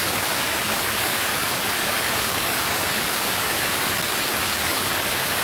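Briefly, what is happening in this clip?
Water pouring down the steps of a cascading fountain: a steady, even rush.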